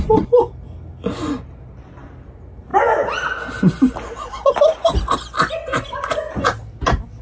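A man laughing hard in a long string of short bursts, starting a little before halfway through.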